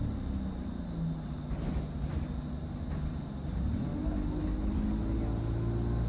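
Diesel engine of an Alexander Dennis Enviro 200 single-deck bus heard from inside the passenger saloon. It drops away at the start as the bus eases off and runs low for a few seconds with a couple of rattles. About three and a half seconds in it pulls up again as the bus accelerates, with a high whine climbing in pitch alongside it.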